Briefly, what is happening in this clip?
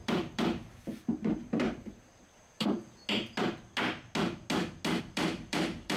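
Hammer blows on a wooden cupboard frame, driving nails.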